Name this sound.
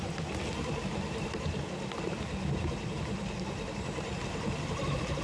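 RC car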